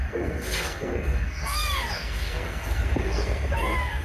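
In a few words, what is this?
kitten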